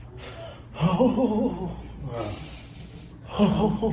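A person's voice gasping and making short wordless vocal sounds, in two bursts: one about a second in and one near the end.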